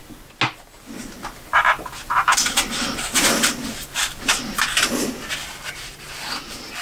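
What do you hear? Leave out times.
A knife cutting an apple on a cutting board.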